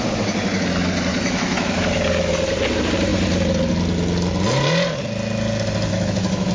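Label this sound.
engine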